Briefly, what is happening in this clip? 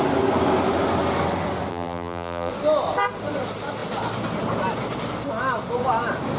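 Heavy traffic on a steep mountain road: truck and van engines running and pulling uphill.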